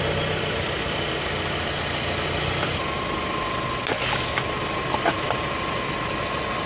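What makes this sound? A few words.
balloon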